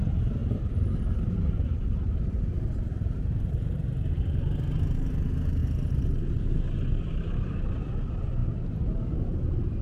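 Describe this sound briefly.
City street traffic ambience.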